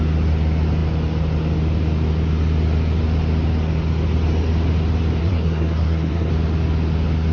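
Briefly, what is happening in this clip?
Small propeller plane's engine and propeller running steadily, heard from inside the cabin with a constant rush of air.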